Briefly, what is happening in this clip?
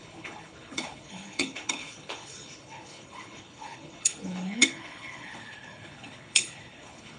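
Metal spatula clinking and scraping against a pan while stir-frying pancit noodles with vegetables.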